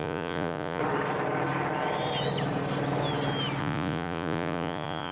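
A steady engine drone from an unseen motor, holding one pitch. Small birds chirp briefly over it several times.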